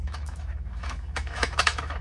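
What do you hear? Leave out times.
A cardboard box holding a nail polish set being opened and handled.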